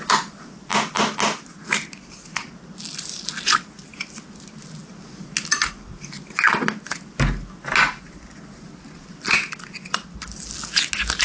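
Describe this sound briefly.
Small plastic slime containers, lids and trays being handled and opened.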